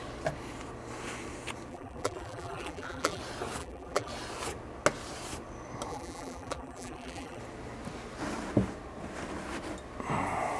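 Light clicks and scrapes as oil paint is cleaned off a painting palette, with a longer, louder scrape about ten seconds in.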